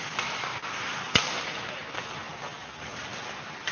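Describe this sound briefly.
Ice hockey play in a rink: sharp clacks of stick and puck.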